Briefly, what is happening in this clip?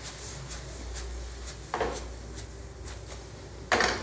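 Wooden spatula stirring and tossing chow mein noodles in a wok, scraping and lightly knocking against the pan.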